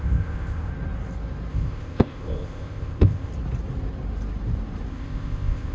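Car interior noise while driving: a steady low rumble of engine and road, with two faint clicks about a second apart near the middle.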